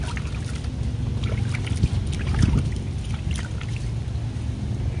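A steady low rumble under scattered small clicks and rustles as a hooked fish is handled and unhooked by hand, with a couple of louder knocks about two to three seconds in.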